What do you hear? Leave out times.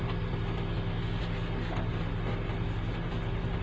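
Steady low motor hum with a few constant tones and no change in pitch or level, typical of a small electric appliance motor running.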